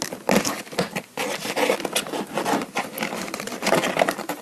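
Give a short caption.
A cardboard toy box being handled while its plastic twist ties are worked loose: irregular clicks, scrapes and rustling of cardboard.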